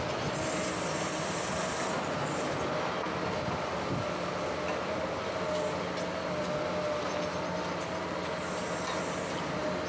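Liebherr 944 crawler excavator running steadily on a demolition job, a constant engine drone with a high whine held over it. Two stretches of high hiss come about half a second in and near the end, and a single knock about three and a half seconds in.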